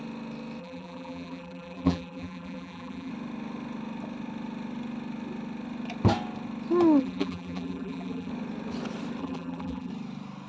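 A steady, engine-like motor hum drones throughout. Two sharp clicks come about one and a half and five and a half seconds in, and just after the second there is a short falling "ahh" from a woman's voice as she finishes drinking from a plastic bottle.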